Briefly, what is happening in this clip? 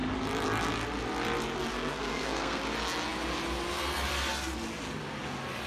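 Winged sprint cars racing, their V8 engines revving hard, with the pitch rising and falling again and again as cars come past and go through the turns.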